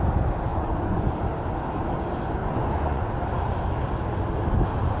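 Wind buffeting the microphone, a steady low rumble, with a few faint ticks about two seconds in.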